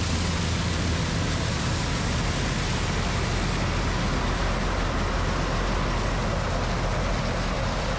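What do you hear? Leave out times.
Harvest machinery running: the steady drone of a combine harvester's and a tractor's diesel engines under a loud rushing noise.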